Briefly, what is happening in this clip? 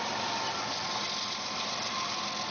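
BNSF GE ES44 diesel-electric locomotives passing close by, their diesel engines running under steady wheel-on-rail noise.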